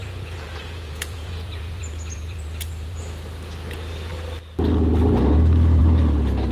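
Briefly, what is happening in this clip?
A few faint bird chirps over a steady low hum.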